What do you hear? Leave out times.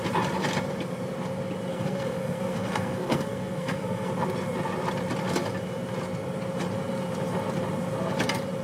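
Hyundai crawler excavator's diesel engine running steadily with a constant hum while the bucket digs into a rocky hillside, with scattered knocks and clatter of scraped and falling rock and soil.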